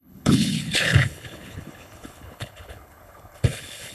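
A single sharp rifle shot near the end, after a short burst of noise about half a second in.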